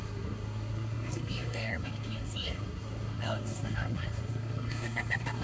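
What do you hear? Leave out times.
Steady low drone of a pickup truck's engine and tyres on the road, heard from inside the cab while driving.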